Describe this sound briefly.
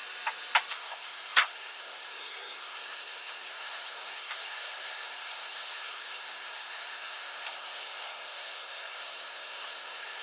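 A steady whirring hiss runs throughout, with scattered light clicks and taps from tools and containers handled while mixed epoxy is packed into a seam of a plywood boat hull.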